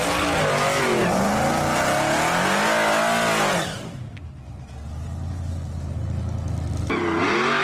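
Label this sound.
truck engine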